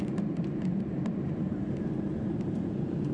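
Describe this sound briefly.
Steady, loud cabin noise inside a Boeing 747 in flight: a constant low rumble of engines and airflow, with a few faint clicks.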